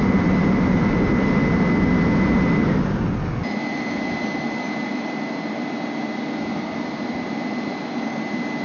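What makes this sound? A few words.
fire truck engine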